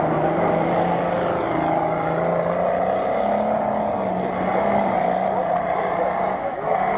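4x4 off-road vehicle's engine running hard at high revs as it churns through deep mud, its pitch shifting up and down several times.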